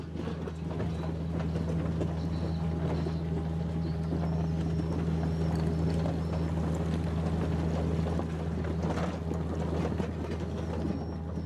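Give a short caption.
Komatsu PC45 mini excavator's diesel engine running steadily, with frequent clanks and knocks from the bucket and rubble as it works the broken road surface.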